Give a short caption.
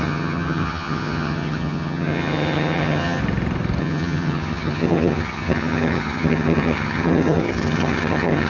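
Diesel engines of heavy earthmoving machinery running steadily.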